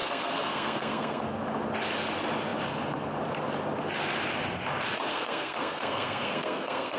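Airsoft guns firing inside a warehouse arena: scattered sharp pops, then a quick string of about eight cracks about two-thirds of the way through, over a steady background rustle.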